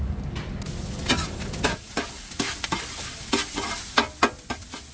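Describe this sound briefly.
A metal scraper clacks and scrapes against a steel tray as chopped kokoreç (lamb intestine) is stirred and turned, in many quick irregular taps over a steady sizzle of hot fat.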